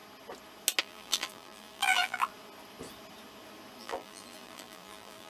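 Soft kitchen handling: a few sharp clicks and taps of a silicone spatula as dollops of whipped cream are knocked off onto a sponge cake layer. About one and a half seconds in there is a short, buzzy squeak.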